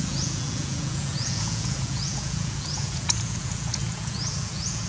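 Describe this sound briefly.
Outdoor ambience.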